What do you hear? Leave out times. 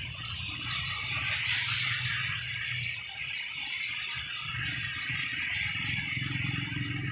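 Cars and motorcycles passing on a wet road, their tyres hissing through the water on the asphalt over a low engine hum.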